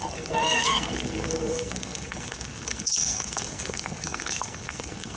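A faint, short wavering squeak from a macaque about half a second in, followed by a brief rustle and soft scattered clicks.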